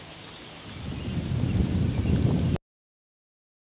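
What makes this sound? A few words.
rumble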